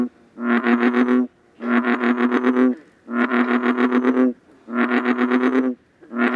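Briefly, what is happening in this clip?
American bullfrog giving its jug-o-rum call.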